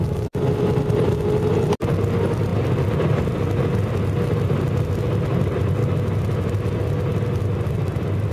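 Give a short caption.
Jet airliner cabin noise from a seat beside the wing engine while descending on approach: a steady rumble of the turbofan engines and airflow with a held hum. The sound cuts out for an instant several times.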